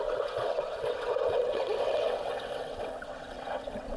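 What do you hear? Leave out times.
Muffled underwater swishing and bubbling of swimmers moving through pool water, recorded underwater, with occasional sharp knocks.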